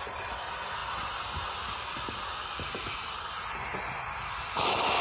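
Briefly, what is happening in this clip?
Compressed air hissing out of the opened drain valve at the bottom of a Chiaperini 24-litre air compressor tank, spitting out the dirty condensate water that has built up inside.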